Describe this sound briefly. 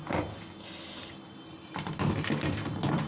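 Plastic knocks, clicks and rustling as a washing machine's replacement control circuit board is handled and set into its plastic control-panel housing.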